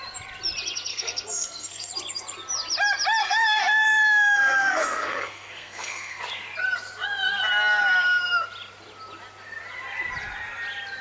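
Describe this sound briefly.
Chickens calling.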